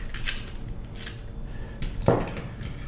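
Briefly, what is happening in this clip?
One-ounce silver rounds clinking and sliding against each other as a stack of ten is fanned out into a row on a mat.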